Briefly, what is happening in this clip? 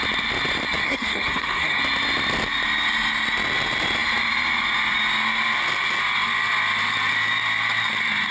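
Sportsman-class stock car's engine heard from inside the cockpit at racing speed, loud and continuous. The engine note sinks and climbs again a couple of times as the driver lifts through the turns and gets back on the throttle down the straights.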